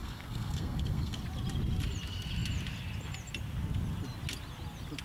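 A horse trotting in harness, pulling a four-wheeled driving carriage: hoofbeats on turf and the rattle of the carriage, with a few birds chirping about two to three seconds in.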